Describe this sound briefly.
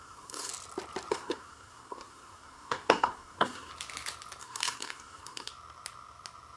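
Hands handling a dry instant ramen noodle block against a ceramic bowl and crinkling the cup's packaging and a plastic soup base packet: irregular clicks, taps and rustles.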